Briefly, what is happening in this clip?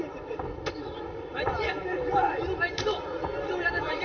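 Men's voices calling out over arena crowd noise during a kickboxing bout, with a few sharp thuds of punches and kicks landing.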